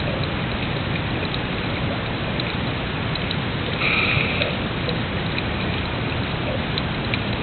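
Steady underwater hiss with scattered faint clicks, and a brief louder rush of noise about four seconds in.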